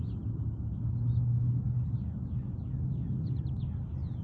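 Birds chirping over a steady low rumble.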